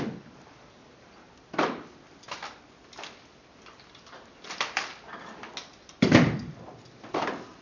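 A Sea Cadet drill team's rifle slaps and heel stomps on a hard floor: sharp claps and thumps at irregular intervals, the loudest about six seconds in.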